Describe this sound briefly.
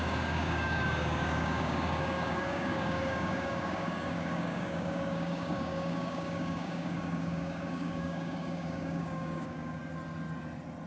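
Small farm tractor's engine running steadily with a high whine that wavers slightly in pitch, fading gradually as the tractor moves away.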